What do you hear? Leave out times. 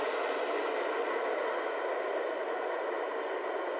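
Tracked excavator's diesel engine running with a steady, even noise as the machine swings its boom.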